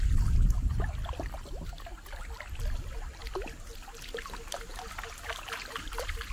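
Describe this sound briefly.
Water trickling and splashing around a small boat.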